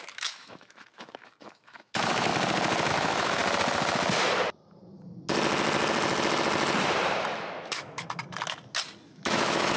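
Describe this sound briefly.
Taiwanese T65 rifle upper on a select-fire AR-15 lower firing full-auto in 5.56 mm.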